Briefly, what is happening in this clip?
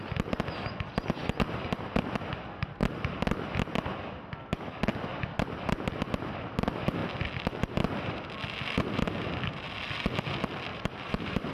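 Professional fireworks display.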